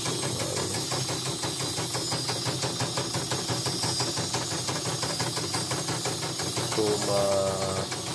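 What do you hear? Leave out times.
CNY portable embroidery machine stitching a lettering design: the needle runs in a rapid, steady chatter over the hum of its motor.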